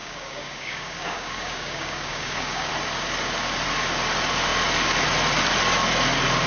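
Honda B20VTEC engine (a B20 block with a VTEC head) in an Acura Integra idling at a steady pitch, growing gradually louder.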